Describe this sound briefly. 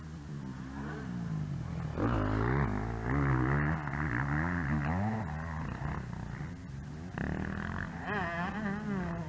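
Motocross dirt bike engines revving, the pitch rising and falling quickly over and over as the throttle is worked.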